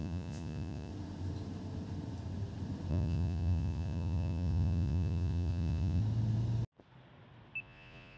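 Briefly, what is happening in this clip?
Bus engine running with road noise, heard from inside the vehicle.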